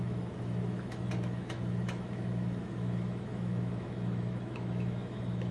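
Steady low hum of the rolled-ice-cream machine's cold-plate refrigeration unit, pulsing gently about twice a second. Between one and two seconds in there are four light clicks of metal tongs.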